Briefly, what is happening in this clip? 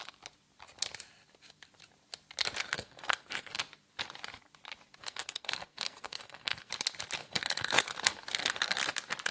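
Metallic foil confetti flakes crinkling and rustling as hands stir and dig through them.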